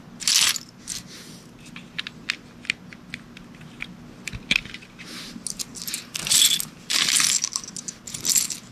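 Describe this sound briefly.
Plastic LEGO pieces clicking and clattering as hands sort through a loose pile and press bricks onto a model: many small sharp clicks.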